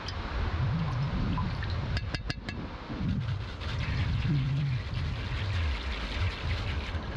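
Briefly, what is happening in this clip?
Wind buffeting the microphone: a loud, uneven low rumble.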